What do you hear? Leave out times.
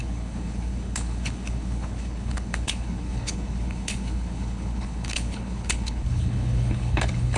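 Scraping, rubbing and light clinking as old paint is worked off metal lock hardware, in short scratchy passages with scattered sharp clicks, over a steady low hum that steps up and down in level a few times.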